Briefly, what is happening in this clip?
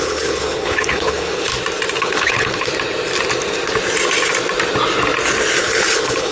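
A small hot-air rework gun blowing steadily while an old adhesive film is peeled off a plastic computer case, with irregular crackling and ticking as the sticky layer comes away.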